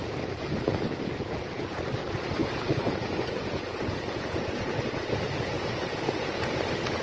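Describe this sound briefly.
Steady rush of a large waterfall and its flooded river, a continuous dense noise of churning water.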